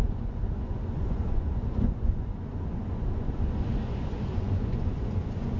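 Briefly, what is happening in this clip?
Car interior noise while driving on a wet road: a steady low rumble of engine and tyres.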